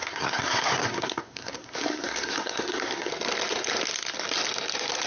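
Clear plastic bags of LEGO bricks crinkling and rustling, with light clicks, as they are handled inside an opened cardboard set box. There is a brief lull a little under one and a half seconds in.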